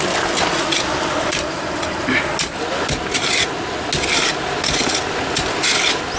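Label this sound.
digging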